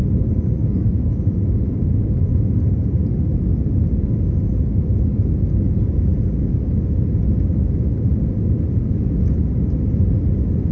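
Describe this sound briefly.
Airbus A321neo's jet engines at takeoff thrust, heard inside the passenger cabin as a loud, steady rumble with a faint steady whine.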